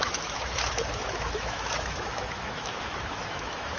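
A trout creek running steadily: an even rush of flowing water, with a few faint ticks in the first second.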